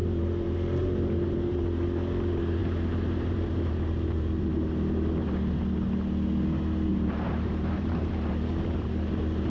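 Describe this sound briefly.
Polaris RZR Turbo side-by-side being driven along a dirt trail, its engine running steadily.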